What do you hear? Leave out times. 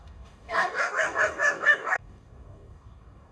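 A dog barking in quick runs.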